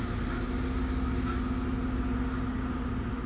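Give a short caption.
Double-stack container freight train rolling past with a steady low rumble, its brakes applied.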